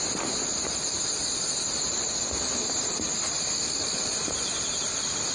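Night chorus of crickets and other insects, a steady high shrill trilling, with a few faint knocks scattered through it.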